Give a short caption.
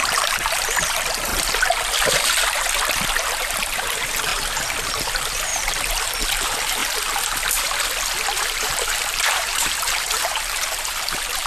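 Steady flowing water.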